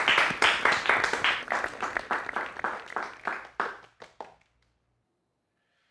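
A small audience clapping, the applause thinning out and stopping about four and a half seconds in.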